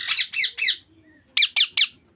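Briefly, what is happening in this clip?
Baby Indian ringneck parrot squawking in quick runs of sharp, high calls: about seven in a row.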